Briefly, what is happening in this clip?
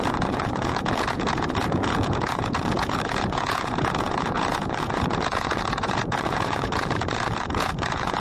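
Steady rushing noise of a bicycle in motion, with frequent small rattles and clicks.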